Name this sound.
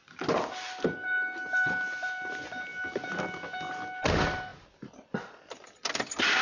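engine starter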